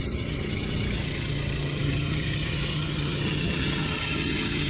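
A large minibike's 6.5-horsepower single-cylinder engine running steadily under heavy load as the bike labours up a hill on tall 5x straight-chain gearing; the clutch is slipping and overheating. One brief knock about three and a half seconds in.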